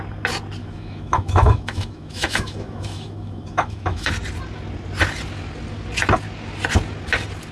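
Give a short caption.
Kitchen knife cutting celery and celeriac on a wooden cutting board: a long run of irregular sharp chops as the blade goes through the vegetables and knocks the board, with short pauses between runs. A low steady hum lies underneath.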